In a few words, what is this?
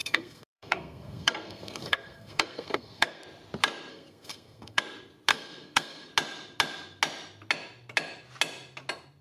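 hammer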